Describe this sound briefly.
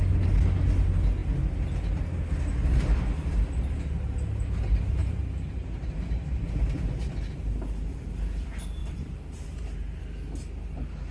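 Stagecoach London bus 13067 heard from inside the passenger saloon while under way: a steady low rumble from the drivetrain and road, with light rattles.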